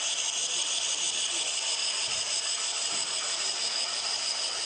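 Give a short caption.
Steady hiss from a Gauge 1 model narrow-gauge steam train running on the layout.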